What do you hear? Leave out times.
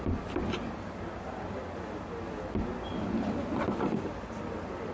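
A few scattered light knocks and clicks of containers and bottles being handled while slime ingredients are poured.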